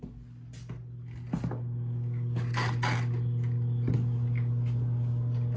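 A door latch clicks and the door opens onto the deck. A steady low machine hum with even overtones then sets in and holds, over a faint outdoor hiss, with two sharp knocks about three seconds in.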